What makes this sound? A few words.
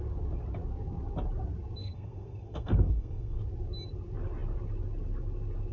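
boat engine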